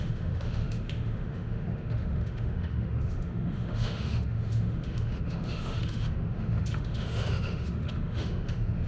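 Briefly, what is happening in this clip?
A person eating spicy Samyang noodles mixed with stir-fried purslane: close-up chewing and slurping of noodles, with scattered clicks of a utensil against the metal pan, over a steady low hum.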